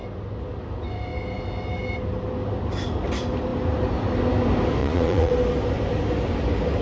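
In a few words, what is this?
freight train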